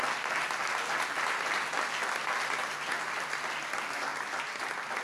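Audience applauding, a steady round of many hands clapping.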